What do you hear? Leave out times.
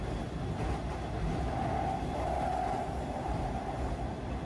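Metro train running: a steady low rumble.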